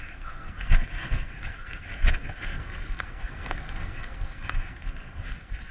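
Skis running through soft powder snow with wind buffeting the microphone as a low rumble, and scattered sharp knocks and clicks, the loudest about half a second in and again about two seconds in.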